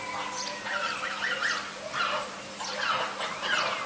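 A string of short animal calls, one after another, over a steady low hum.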